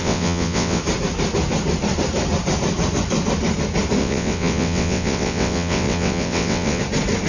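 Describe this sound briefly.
USATC S160 steam locomotive working a train up a steep gradient: continuous exhaust and running noise with a rapid, regular pulse, mixed with the rumble and clatter of wheels on rail.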